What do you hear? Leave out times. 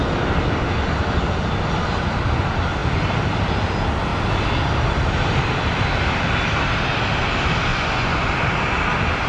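Twin jet engines of an Airbus A330-200 at takeoff thrust, a continuous roar heard from the ground.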